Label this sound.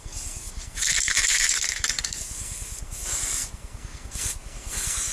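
spray can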